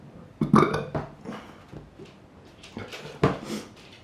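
A man's short burp-like throat sounds and breaths in two bouts, about half a second in and about three seconds in, as he reacts to the burn of hot chillies.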